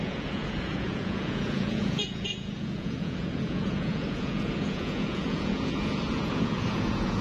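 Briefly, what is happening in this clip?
Steady road traffic: cars, motorcycles and jeepneys passing on a busy multi-lane street.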